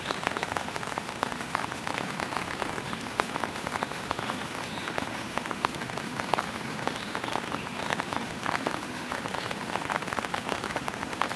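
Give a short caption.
Steady rain: a dense, even patter of countless drops.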